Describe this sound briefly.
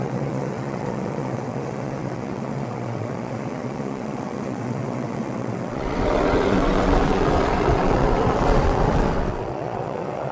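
Motorboat engine running steadily over wind and rushing water.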